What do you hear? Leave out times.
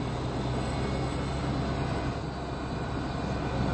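Mercedes-Benz GenH2 fuel-cell truck driving on a mountain road: a steady low hum with road noise.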